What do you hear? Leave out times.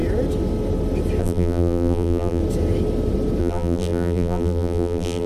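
Steady drone of a jet airliner cabin, a constant low rumble with a held hum, with faint murmuring voices mixed in.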